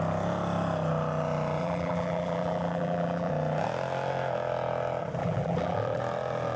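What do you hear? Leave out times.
Formula Offroad hillclimb buggy's engine running hard at high revs under full load up a steep sand slope.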